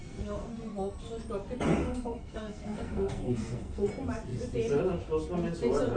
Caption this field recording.
nestroystüberl, nestroystr. 4, 4040 linz